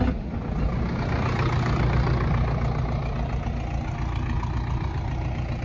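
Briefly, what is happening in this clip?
Diesel tractor engines running hard under load, the revs rising and falling several times, as two tractors coupled back to back by a steel bar pull against each other.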